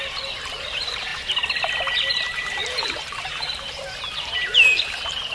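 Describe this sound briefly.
Jungle ambience of many birds calling and chirping, faint and layered.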